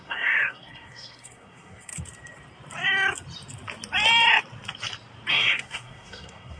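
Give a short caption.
A cat meowing repeatedly.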